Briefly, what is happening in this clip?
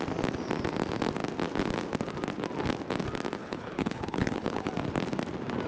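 Fireworks display at full barrage: aerial shells bursting one after another in a dense, continuous run of bangs and crackling, with no break.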